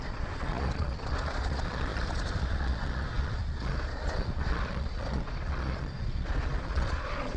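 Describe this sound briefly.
Downhill mountain bike ridden fast over a rough, damp dirt trail: a steady rush of knobby tyres on dirt and gravel, rattling bike, and wind buffeting the camera microphone.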